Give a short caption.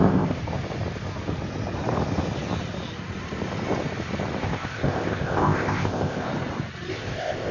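Wind buffeting the microphone in uneven gusts, over the steady rush of river rapids.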